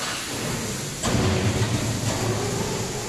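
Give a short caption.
Steady factory-floor noise: a continuous mechanical hiss and rumble of workshop machinery.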